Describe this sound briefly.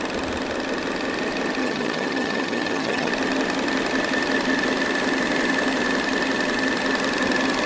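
2022 Hyundai Elantra's four-cylinder engine idling, heard up close, a steady hum with a fast, even light ticking on top.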